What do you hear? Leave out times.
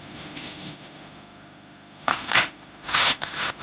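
Hard plastic jigsaw puzzle pieces handled and fitted together on a sheet of paper: repeated clicks and clacks of plastic against plastic, mixed with scraping and rustling as pieces slide over the paper.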